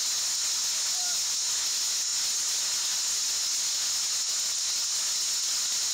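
Heavy hailstorm: hail and rain pelting roofs and the ground in a loud, steady hiss.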